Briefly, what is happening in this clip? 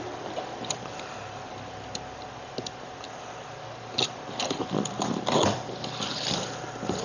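A cardboard box being opened by hand: scattered rustles and crinkles of cardboard and packing tape, with a few sharper clicks and knocks as the flaps are pulled open.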